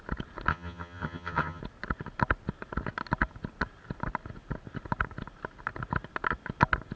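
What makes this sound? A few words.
camera rattle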